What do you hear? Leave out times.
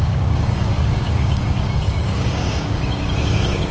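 A horse trotting on a sand arena, its hoofbeats soft under a steady low rumble.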